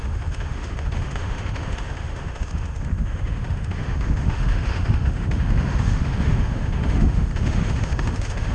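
Wind buffeting the microphone of a mountain bike descending a dirt singletrack, with tyre noise on the dirt and rattles from the bike, busier in the second half. It quietens just before the end.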